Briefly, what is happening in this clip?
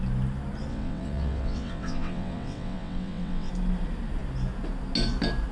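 A thin stream of vinegar poured from a small ceramic bowl into a glass of water, a faint trickle.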